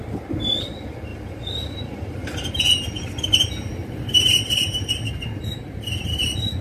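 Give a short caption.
Double-stack container freight train rolling past: a steady low rumble of wagons on the rails.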